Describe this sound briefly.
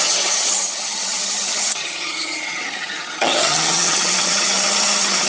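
Table saw cutting plywood in three long passes, its motor hum dipping and recovering in pitch as the blade takes the wood. Between passes the saw spins down, its pitch falling.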